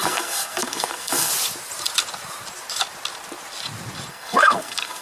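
A dog barking twice, short and loud, near the end, after a few seconds of faint clicks and rustle.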